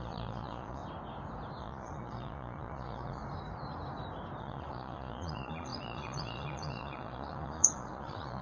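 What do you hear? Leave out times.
Wild backyard songbirds chirping, many short calls one after another.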